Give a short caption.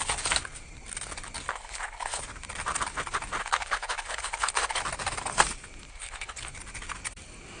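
Scissors cutting out a paper sewing pattern: a faint, irregular run of short snips and scratches, with the paper rustling as it is moved.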